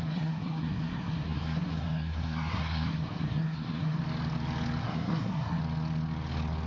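Lisunov Li-2, the Soviet-built DC-3, on its takeoff run, its two nine-cylinder radial engines at full power with a loud, steady propeller drone.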